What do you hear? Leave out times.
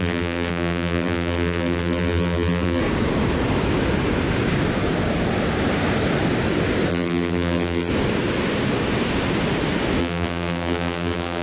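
Surf breaking and washing up a sand beach: a steady, unbroken rush of waves.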